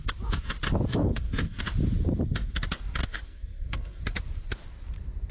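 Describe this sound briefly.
A fireworks battery of star balls (Leuchtkugelbatterie) firing.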